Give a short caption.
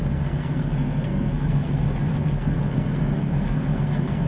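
The underfloor diesel engine of a Class 156 diesel multiple unit idling steadily while the train stands at a platform, a low even hum heard inside the carriage.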